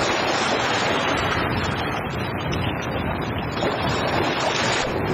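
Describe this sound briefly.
Small sea waves washing against shoreline rocks, surging and easing, with wind rumbling on the microphone.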